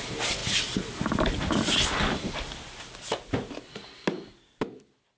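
Light handling noise: soft rustling with a few sharp clicks, fading away and then cutting to silence near the end.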